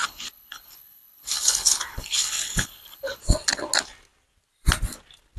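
A clay wood-fired stove being lit and fed: dry kindling rustling and crunching, then a few sharp knocks and a dull thump.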